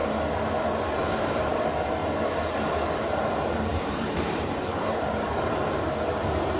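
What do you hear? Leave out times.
Dyson vacuum cleaner running steadily, its bare wand tube sucking dust and debris off a carpet.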